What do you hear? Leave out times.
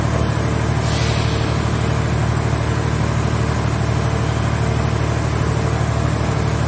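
Hydraulic power unit of a scrap car baler running steadily while its grab arm is worked, a constant low hum.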